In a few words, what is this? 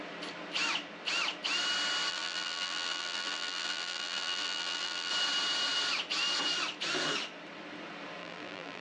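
drill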